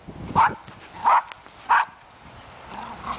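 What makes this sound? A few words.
dog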